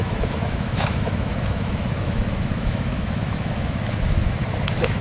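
Steady high chirring of crickets in two unbroken high bands, over a low rumble, with a few faint knocks about half a second in and near the end.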